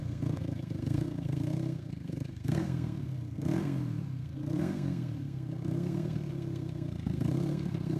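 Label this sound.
ATV engine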